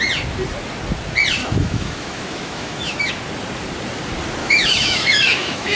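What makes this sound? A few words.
otter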